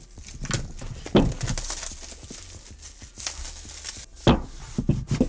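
Clear plastic shrink wrap being torn and peeled off a boxed pair of earphones, crinkling, with several sharp knocks of the box against a wooden table.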